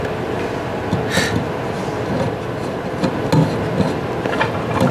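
Small scattered clicks and light scraping of a screwdriver tip working the screw of a crossover's speaker-wire terminal while the wire is pushed in. The sharpest click comes about three and a half seconds in.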